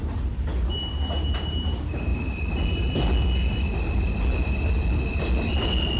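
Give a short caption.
A New York City Subway train running past on the elevated track, a heavy steady rumble with high-pitched wheel squeal that comes and goes several times.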